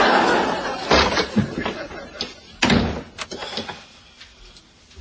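Studio audience laughter dying away, then a door banging shut: a knock about half a second in and a louder slam about two and a half seconds in, followed by a few light clicks.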